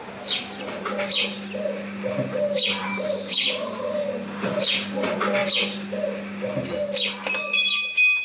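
Small birds chirping in short, sharp, repeated calls over a steady low hum. Near the end, bell-like chime tones start ringing.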